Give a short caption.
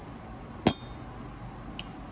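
Hard parts and tools clinking and knocking during disassembly of a Ricoh MP C306 copier: about seven sharp, irregular clinks and knocks, a couple with a short metallic ring.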